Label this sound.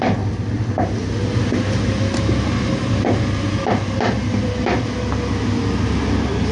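masher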